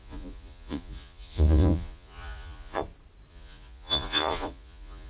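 Objects being handled and set down on a wooden workbench: a heavy thump about one and a half seconds in, single knocks, and near four seconds a couple of clinks that ring briefly.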